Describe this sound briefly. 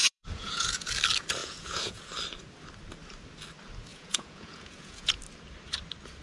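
Raw sugar cane being bitten and chewed.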